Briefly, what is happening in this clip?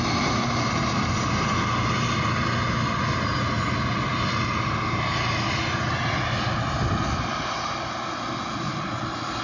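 Diesel engines of a Claas Jaguar 960 forage harvester and a Fendt Vario 828 tractor pulling a silage trailer, running steadily under load while chopping maize.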